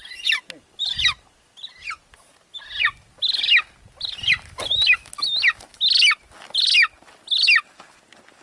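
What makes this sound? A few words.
eagle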